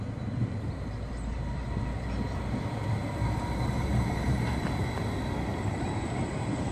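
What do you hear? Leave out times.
Edinburgh Trams CAF Urbos 3 light-rail tram passing close by at low speed. A low rumble of wheels on rail sits under an electric motor whine that falls in pitch as it goes by.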